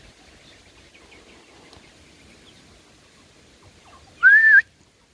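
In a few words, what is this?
whistle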